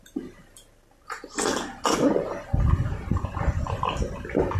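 A person drinking iced cola from a glass mug: a few small sips, then from about two seconds in, steady gulping and swallowing.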